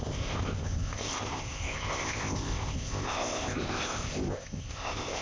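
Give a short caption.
Downhill mountain bike riding fast over a dirt trail: wind rushing over the action-camera microphone, with tyre noise and scattered knocks from the bike over bumps.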